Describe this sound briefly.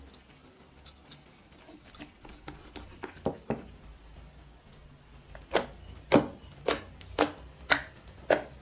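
Thick white shampoo-and-glue slime being poked and pressed with the fingertips, giving sharp wet pops. Scattered softer sticky clicks come first.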